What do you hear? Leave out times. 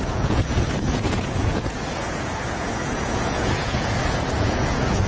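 Strong storm wind and heavy rain: a loud, steady rush of noise, with the wind rumbling on the microphone.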